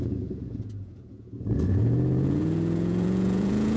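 Car engine running at a steady low pitch, then revving up from about two seconds in, its pitch climbing steadily as it accelerates.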